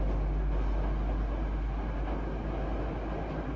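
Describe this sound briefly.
Running noise inside a Yokohama Municipal Subway 3000S train (Mitsubishi IGBT-VVVF drive) at speed: a steady rumble of wheels on rails.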